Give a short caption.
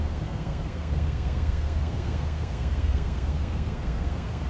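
Steady rushing outdoor noise with a strong, uneven low rumble.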